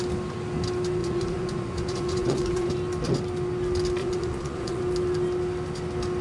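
Airliner cabin noise from an Airbus A320 taxiing: a steady rumble under a constant droning hum from the engines running at low power.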